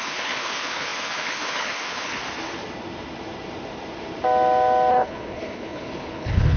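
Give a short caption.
Rushing airflow and jet noise of C-17 Globemaster III transports in flight.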